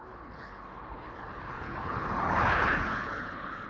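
A motor vehicle passing on the road close by, its tyre and engine noise swelling to its loudest about three quarters of the way through and then fading as it goes by.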